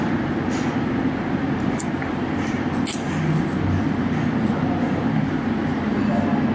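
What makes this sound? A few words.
needle handling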